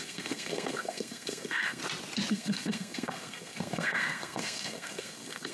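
A dog licking cottage cheese out of a plastic tub: a fast, irregular run of wet licks, clicks and smacks.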